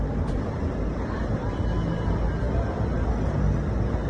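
Steady low rumble of city street traffic noise.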